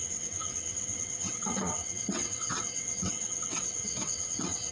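Steel spoon stirring salt into dry maida flour in a steel bowl, giving soft scrapes and light ticks at irregular intervals, over a steady high-pitched trill.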